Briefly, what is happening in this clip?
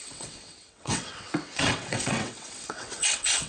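Scattered knocks, clicks and rustles of things being handled.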